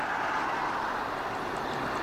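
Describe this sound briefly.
Jet engine noise from an Airbus A350's Rolls-Royce Trent XWB turbofans as the airliner banks through a steep climb, a steady broad rush that slowly grows a little louder.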